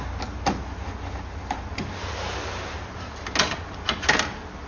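Small, sharp clicks and scrapes of a screwdriver turning out a circuit breaker's terminal screw and the wire being worked out of the breaker, a handful of separate ticks over a steady low hum.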